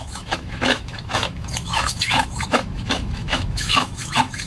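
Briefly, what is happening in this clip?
Hard clear ice cubes being crunched between the teeth.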